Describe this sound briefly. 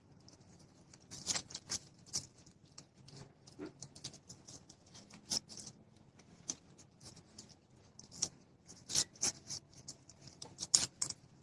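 Disposable plastic glove crinkling and rustling as a hand presses and spreads cooked glutinous rice over a nori sheet on a bamboo rolling mat.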